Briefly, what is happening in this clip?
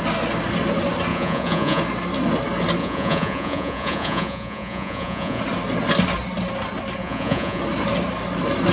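Handheld immersion blender running steadily, pureeing fresh strawberries for jam, with scattered knocks and clicks as it is worked through the fruit in the bowl.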